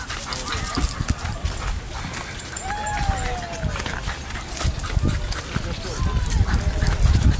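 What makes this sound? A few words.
footsteps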